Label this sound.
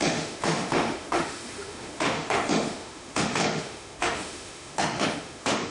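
firework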